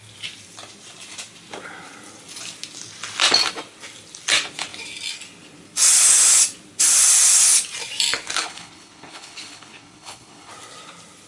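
Aerosol spray-paint can sprayed in two short bursts of steady hiss, each under a second, about six and seven seconds in. Before them come a few sharp knocks and clicks, the loudest about three and a half seconds in.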